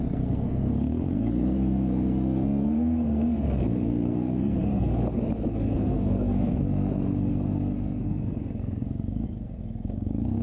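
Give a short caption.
BMW R1200 GS boxer-twin engine running under way on a dirt track, its pitch rising and falling as the throttle opens and closes.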